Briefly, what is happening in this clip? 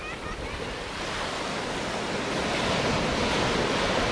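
Small waves breaking and washing up onto a sandy beach.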